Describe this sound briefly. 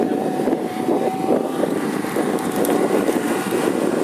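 Off-road SUV engine running under steady heavy load as the vehicle ploughs through deep snow.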